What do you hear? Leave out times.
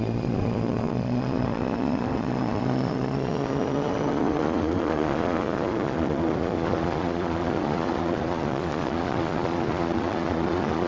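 Motorcycle engine running under way, with a steady rush of wind.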